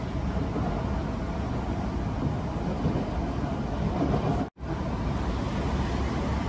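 Electric commuter train running at speed, heard from inside the carriage: a steady low rumble that cuts out for an instant about four and a half seconds in.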